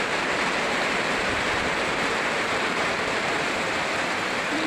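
Heavy rain pouring steadily on foliage and wet ground, a dense, even hiss.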